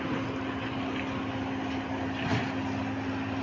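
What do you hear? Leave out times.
Diesel engines of site machinery running steadily, a constant low drone.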